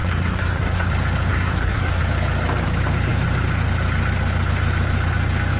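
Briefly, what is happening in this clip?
Kubota L48 backhoe loader's four-cylinder diesel engine running steadily while its hydraulics swing and raise the backhoe boom and bucket.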